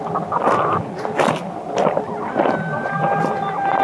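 Footsteps crunching on loose gravel, with scattered clicks and one sharper click about one and a half seconds in. Faint held tones come in near the end.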